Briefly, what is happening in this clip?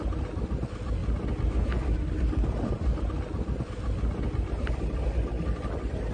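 Fishing boat's engine running steadily, a constant low rumble with a steady hum, under the rush of water and wind.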